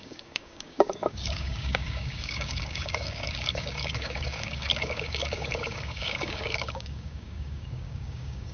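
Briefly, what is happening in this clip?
Rice being rinsed by hand in a pot of water, with small clicks and splashes.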